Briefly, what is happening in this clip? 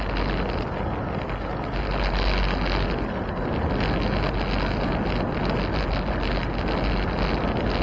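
Wind rumbling on the microphone over steady road noise from a moving bicycle.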